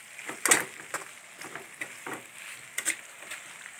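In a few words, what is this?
spoon in wok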